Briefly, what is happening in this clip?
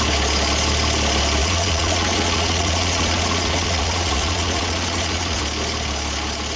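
Volvo Penta AQ170 marine engine, a B30 straight-six, idling.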